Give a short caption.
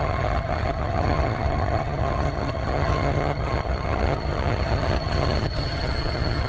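Norfolk Southern freight train led by an EMD SD70ACe diesel locomotive, approaching and growing steadily louder.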